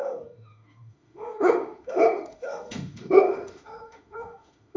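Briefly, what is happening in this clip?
A dog barking repeatedly.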